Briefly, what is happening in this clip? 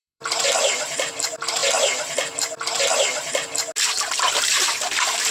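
Small birds chirping and trilling.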